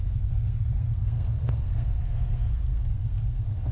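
Steady low rumble from wind and road buffeting on a bicycle-mounted camera as it rides a wet gravel road, with a single sharp click from the bike about one and a half seconds in.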